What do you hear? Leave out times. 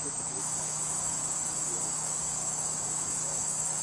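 Steady, unbroken high-pitched chorus of insects such as crickets in late-summer grass.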